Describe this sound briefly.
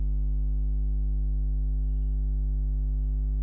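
Loud, steady electrical mains hum on the recording, a low buzz with a stack of overtones.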